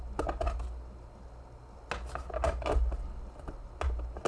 Sound effects > Objects / House appliances
PLASHndl-Blue Snowball Microphone Sandwich Box, Open, Close Nicholas Judy TDC
A sandwich box opening and closing.
Blue-brand, Blue-Snowball, close, foley, open, sandwich-box